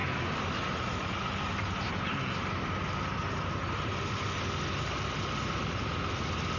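Excavator's Isuzu 6BD1 six-cylinder diesel engine idling steadily just after starting, warming up, with a steady whine over the low rumble.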